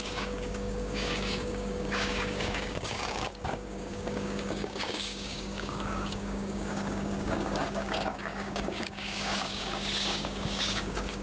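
Cardboard takeaway boxes, foil and paper plates being handled and set down on a wooden table, in irregular rustles and knocks, over a steady hum.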